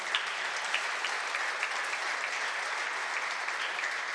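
Crowd applauding: a steady patter of many people clapping, with a few single claps standing out above it.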